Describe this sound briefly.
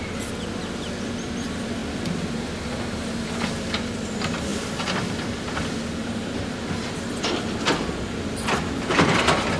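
CAT 320D excavator's diesel engine running steadily, with the steel bucket clanking and scraping against rock as it digs.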